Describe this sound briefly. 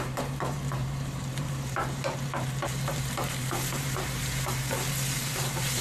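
A wooden spatula clicks and scrapes against a nonstick frying pan as diced chicken in sauce is stirred.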